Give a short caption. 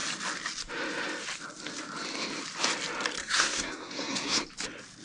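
Metal soil blocker being pushed and worked into damp potting mix with perlite, with hands packing the mix into it: faint, irregular gritty scraping and crunching of soil.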